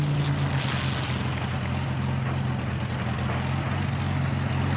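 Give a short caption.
Hawker Hurricane's Rolls-Royce Merlin V12 engine and propeller at high power through the takeoff and climb, a steady deep drone whose pitch shifts a few times.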